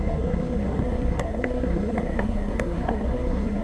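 VW Crafter turbo-diesel engine idling steadily, with about six quick clicks in the middle from buttons pressed on a handheld OBD2 code reader.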